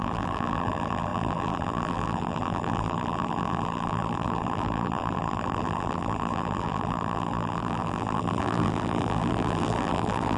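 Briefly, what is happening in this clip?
John Deere 1170 combine harvester's diesel engine running steadily.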